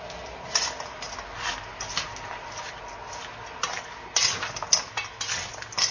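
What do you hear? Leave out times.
A spatula scraping and knocking against a stainless steel mixing bowl as chopped chicken, onion, ginger and chili are tossed together.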